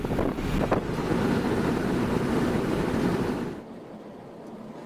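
Car driving at road speed: a loud rumble of road and wind noise buffeting the microphone. A little under four seconds in it drops suddenly to the much quieter steady hum of the car's cabin.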